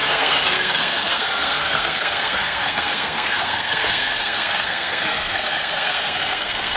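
A 1/10-scale RC crawler's electric motor and gear drivetrain running in a steady, even whir, starting abruptly about a fifth of half a second in.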